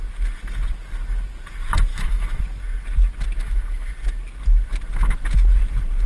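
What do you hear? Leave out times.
Mountain bike rolling fast down a rough dirt trail, picked up by a helmet-mounted camera: a constant buffeting rumble of wind on the microphone, the bike rattling over stones and roots, and scattered sharp clicks and knocks from the bike.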